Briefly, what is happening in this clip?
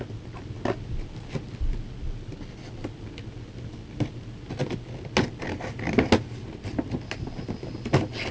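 Cardboard and plastic packaging of a boxed doll being handled and pulled at.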